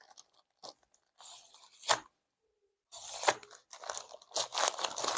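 Grey plastic courier mailer bag being torn open and crinkled by hand. A few faint rustles and a sharp click come in the first two seconds, then continuous crinkling and tearing of the plastic starts about three seconds in and grows louder.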